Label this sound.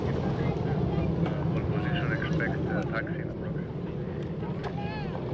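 jet aircraft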